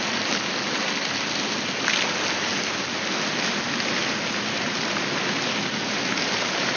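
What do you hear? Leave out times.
Rain falling steadily in a storm: an even hiss of drops, with a few sharper drop hits now and then.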